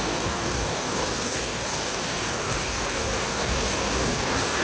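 Steady rushing hiss of water spraying and splashing down at an indoor water park.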